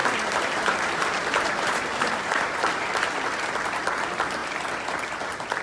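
Audience applauding: dense clapping that gradually thins and fades toward the end.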